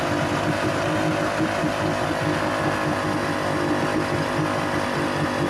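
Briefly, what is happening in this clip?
2001 Yamaha OX66 225 HP V6 two-stroke outboard running steadily on a freshwater flush after a vinegar descaling flush, run to check the temperature of each cylinder bank.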